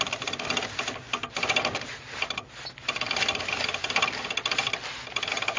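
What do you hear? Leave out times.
Retract-A-Strap self-recoiling flatbed winch reeling in its strap.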